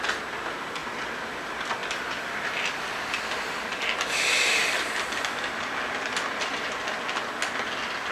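Model electric train running along its track close by, a steady rolling rumble with scattered clicks from the wheels over the rail joints. It grows louder for about a second, three and a half to four and a half seconds in, as the diesel locomotive passes nearest.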